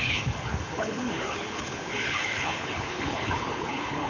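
Two high-pitched calls from swimmers, one right at the start with a rise and fall in pitch and a flatter one about two seconds in, over a steady background murmur of distant voices.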